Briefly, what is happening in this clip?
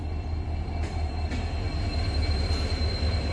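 Diesel-hauled express train rolling slowly past along a platform: a steady low diesel engine hum that grows louder as the train comes nearer.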